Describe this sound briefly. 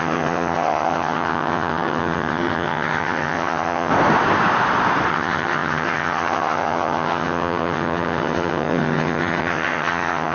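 Road traffic.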